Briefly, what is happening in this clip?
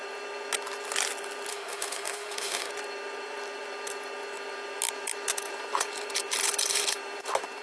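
Kitchen food-prep handling sounds: scattered clicks, taps and short rustles as condiments and seasonings go into a glass baking dish and beef short ribs are laid in the marinade, over a steady hum.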